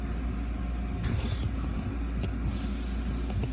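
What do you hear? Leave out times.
Automatic car wash running: a steady low rumble of machinery and spraying water.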